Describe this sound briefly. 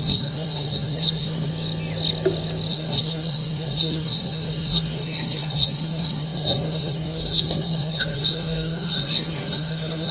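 Night insects, crickets, trilling steadily in a high continuous chorus.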